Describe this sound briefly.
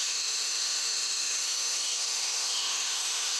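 Ingco angle grinder with a cutting disc cutting through steel, throwing sparks.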